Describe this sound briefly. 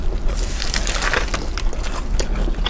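Close-miked chewing and crunching of crispy fried food.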